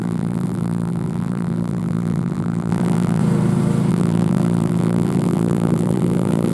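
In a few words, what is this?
truck engine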